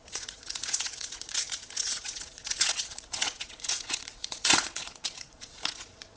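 Foil wrapper of a Topps baseball card pack crinkling and tearing as it is ripped open by hand and the cards are pulled out. It is a dense run of sharp crackles, loudest about four and a half seconds in.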